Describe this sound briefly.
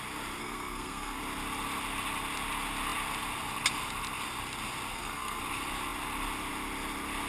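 Suzuki DR-Z400 single-cylinder four-stroke engine running while riding, its pitch rising and falling with throttle changes, mixed with wind noise on the camera microphone.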